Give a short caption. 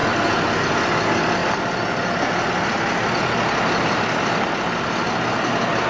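2005 Ford F-750 truck's engine running steadily with the PTO engaged, powering the hydraulics as the Lift-All aerial boom is operated, with a steady high tone over the engine noise.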